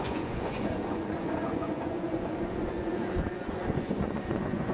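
Perley Thomas streetcar on the St. Charles line running along its rails, heard from on board by the open window. There is a dense rumble and rattle of wheels on track, with a steady hum that stops about three and a half seconds in.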